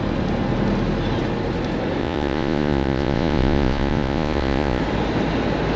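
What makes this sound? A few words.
vehicle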